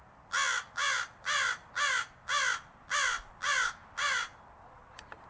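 Crow cawing: eight caws in a quick, even series, about two a second, each falling slightly in pitch.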